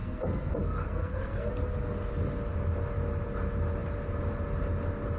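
A motor-like tone that rises in pitch for about a second and then holds steady over a low background hum, with a couple of faint clicks near the start.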